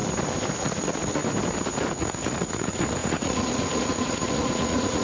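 Steady engine drone with a thin high whine over it. About three seconds in it changes abruptly, and a lower steady hum joins.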